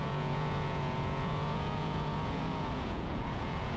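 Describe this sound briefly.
Trophy Truck's engine running hard at high revs under a steady rush of noise, heard from inside the cab.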